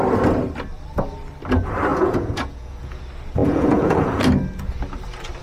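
Cabinet drawers sliding open and shut on their runners three times, with small clicks of latches and a sharp knock about four and a half seconds in.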